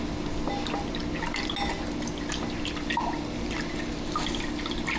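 Water dripping and splashing in small irregular drops as soaked dried mushrooms are squeezed out by hand, over a faint steady hum.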